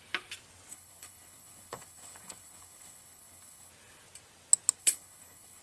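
Light clicks and taps of a plastic ruler and pencil being set down and handled on a wooden board while lines are marked. A few scattered clicks, then three sharp clicks in quick succession about four and a half seconds in, over a faint low hum.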